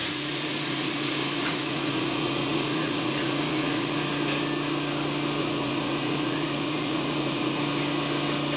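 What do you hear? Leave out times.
Large thermoforming press running in its cycle: a steady motor hum with two constant low tones.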